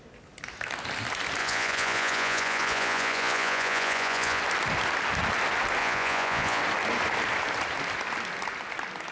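Audience applauding: the clapping swells in about half a second in, holds steady, then thins and is cut off shortly before the end.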